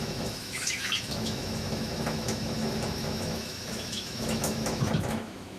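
Kitchen tap running into a stainless steel sink, with a few sharp knocks against the steel. The water stops about five seconds in.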